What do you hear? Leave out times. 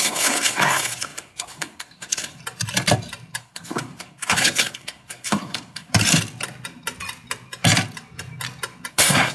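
Tongs clicking and tapping against the perforated metal basket of an air fryer while picking up sweet potato fries: irregular sharp clicks, a few of them louder.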